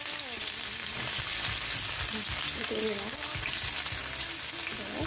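Chopped shallots, garlic and ginger frying in hot oil in a wok: a steady sizzle with many small crackles.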